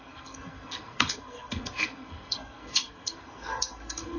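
Eating sounds: irregular small clicks and smacks from chewing, and from fingers picking up rice and food off a plate.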